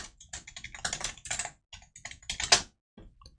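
Computer keyboard typing: a quick run of light key clicks that stops about three seconds in.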